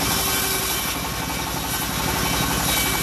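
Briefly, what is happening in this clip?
Homemade bandsaw sawmill running steadily on its engine.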